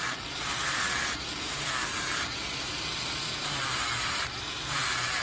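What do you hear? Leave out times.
Electric nail drill with a ceramic bit running steadily, filing nail polish off an acrylic nail; its whine wavers in pitch in several short stretches as the bit is worked against the nail.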